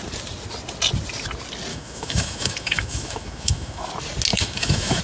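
Back-lock folding knife handled in the hand: a scatter of small metal clicks and scrapes, then a sharp double click about four and a half seconds in as the blade snaps shut into the handle.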